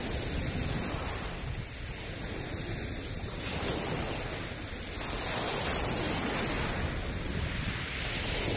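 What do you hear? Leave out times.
Sea surf: small waves breaking and washing onto the shore.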